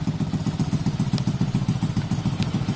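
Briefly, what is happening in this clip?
Motorcycle engine idling steadily with a fast, even pulse.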